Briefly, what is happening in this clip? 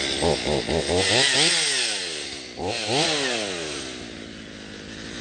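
Stihl MS250 two-stroke chainsaw running, revved up to full throttle and back down several times while cutting brush, and idling between revs.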